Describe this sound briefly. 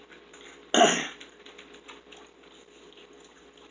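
Forks and knives clinking and scraping on ceramic dinner plates during a meal.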